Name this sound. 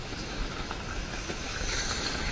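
snow scraping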